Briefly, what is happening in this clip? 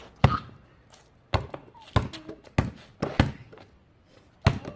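A basketball bouncing on pavement.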